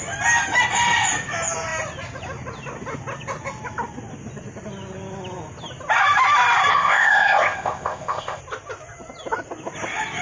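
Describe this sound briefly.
Gamefowl roosters crowing.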